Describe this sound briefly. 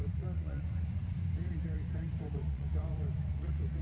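Production sedan race car engines running steadily at low revs, a constant low rumble, with indistinct voices over it throughout.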